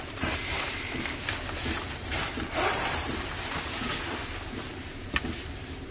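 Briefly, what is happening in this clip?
Padded sleeping bag rustling as someone shifts inside it, with two louder swishes.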